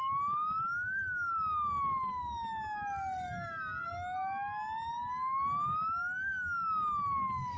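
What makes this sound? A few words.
siren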